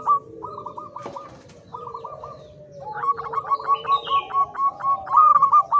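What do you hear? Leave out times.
Male zebra dove (perkutut) in strong breeding condition singing.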